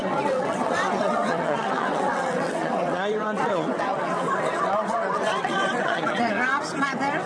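Crowd chatter: many guests talking at once, overlapping voices with no single one clear, at a steady level.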